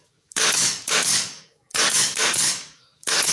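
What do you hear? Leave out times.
Staple gun firing staples through upholstery fabric into a wooden chair frame: sharp clacks in quick runs of three to five, with short pauses while it is moved along.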